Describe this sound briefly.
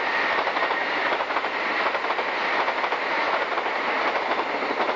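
A JNR 381 series limited express electric train passes close by, its steel wheels clattering over the rails.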